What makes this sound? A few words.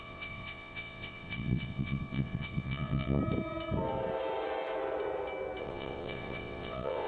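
freight train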